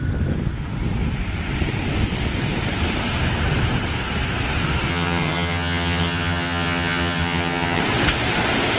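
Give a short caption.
Four-engine turboprop airliner's engines and propellers running, growing steadily louder as the aircraft comes closer.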